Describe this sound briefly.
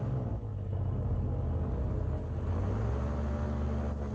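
Airboat engine and propeller running loud at speed, the pitch rising and falling several times with the throttle.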